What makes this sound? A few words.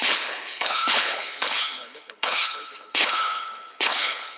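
gunshot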